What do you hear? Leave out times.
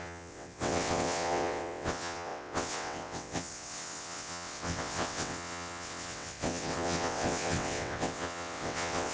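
Backyard consumer fireworks finale: many shots fired in quick succession, sharp launch pops and bursts over a near-continuous hiss of crackling effects, with only brief lulls between volleys.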